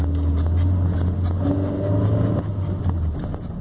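Car engine and road noise heard inside the cabin, a steady low drone that drops away a little after three seconds in. A faint higher pitched sound rises over it for about a second near the middle.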